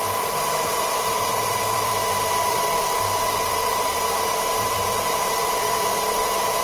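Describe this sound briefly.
Small handheld hair dryer running steadily, its motor whine and air hiss unbroken.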